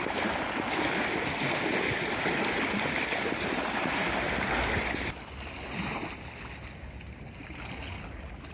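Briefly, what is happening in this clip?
Small waves lapping on a lake shore, with wind buffeting the microphone.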